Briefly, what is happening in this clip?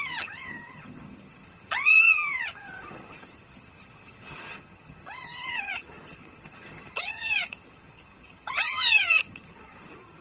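Young Persian kittens mewing.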